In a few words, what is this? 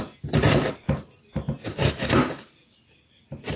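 knife chopping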